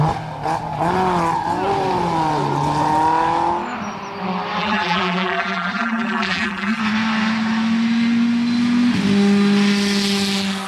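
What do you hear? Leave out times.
Rally car engines driven hard through tarmac corners in a run of short clips, the pitch climbing and dropping with gear changes and lifts off the throttle. The last clip, an R5-class rally car approaching, is the loudest.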